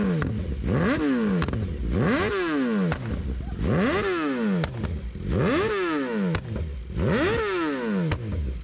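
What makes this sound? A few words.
motorcycle engine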